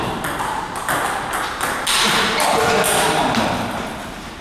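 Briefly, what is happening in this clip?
Table tennis rallies: the ball clicks sharply off the rackets and the table in quick, irregular runs, with pauses between points. Voices murmur in the hall.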